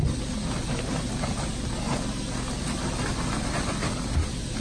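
A zip-top plastic bag of catfish pieces and dry fish-fry breading being shaken by hand: irregular plastic crinkling and rustling, with a low thump just after the start and another near the end.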